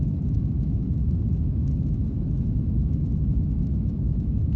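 Cabin noise of a Boeing 737-900ER on its takeoff roll, heard from inside the cabin: the CFM56-7B turbofan engines at takeoff power together with runway noise, a loud, steady low rumble.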